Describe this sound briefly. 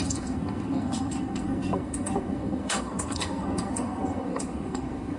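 Soft handling sounds of fingers arranging thin slices of roast beef in a wooden bowl, with scattered sharp clicks.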